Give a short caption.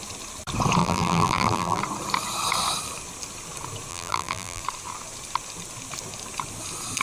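A scuba diver's exhaled bubbles from the regulator, heard underwater.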